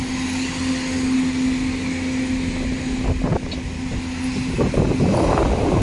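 Road traffic at a city street: a steady low hum, then a louder rumble from about four and a half seconds in as a vehicle passes.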